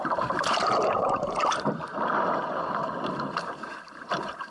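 Water splashing and sloshing heavily around a canoe-polo kayak as it tips over and is rolled back upright by hand, loudest in the first two seconds, then lighter sloshing. A sharp knock near the end.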